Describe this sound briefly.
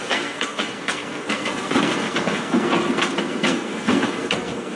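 Former Tokyu 7200-series two-car electric train (cars 7204+7305) rolling slowly through the station tracks, its wheels clicking irregularly over rail joints, with a steady hum underneath.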